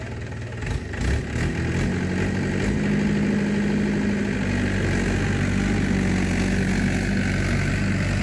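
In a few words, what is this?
engine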